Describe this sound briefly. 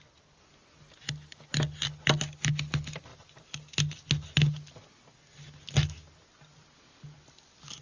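Kitchen knife cutting through a murrel fish on a wooden chopping board: irregular sharp knocks of the blade against the board, with stretches of scraping.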